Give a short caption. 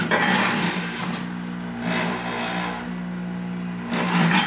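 Power Juicer Pro centrifugal juicer running with a steady motor hum, broken several times by short rough grinding surges as apples are pushed down the feed chute onto the spinning cutter disc.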